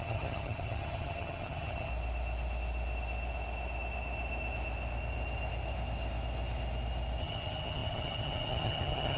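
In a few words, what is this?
diesel locomotive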